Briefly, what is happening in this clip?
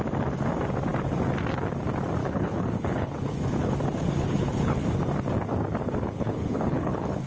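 Wind buffeting the microphone on a moving motorcycle, over the steady hum of its engine cruising along the road.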